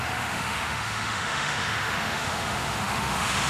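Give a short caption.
Steady outdoor traffic noise.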